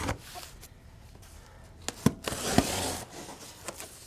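Cardboard shipping box being handled and its packing tape slit open with a blade. There are taps and thumps at the start, sharp clicks about two seconds in, then a long rasping cut along the seam.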